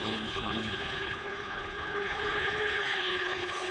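Sport motorcycle riding at speed through a road tunnel: the engine holds a loud, steady, droning note over the rush of wind, easing slightly lower near the end.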